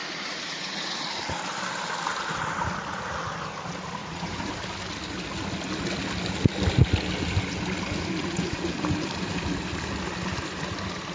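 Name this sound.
waterfall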